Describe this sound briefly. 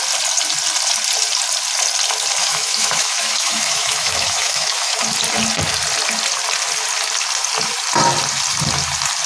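Hot oil sizzling steadily in a kadhai as stuffed okra fries in a tomato, onion and garlic paste, with scattered knocks from the okra and plate against the pan.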